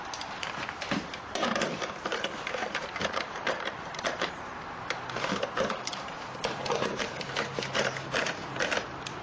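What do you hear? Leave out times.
Hands handling a plastic fan and its power cord inside a wooden box: irregular clicks, knocks and rustles, over a steady background hiss.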